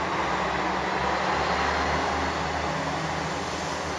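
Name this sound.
vehicle engine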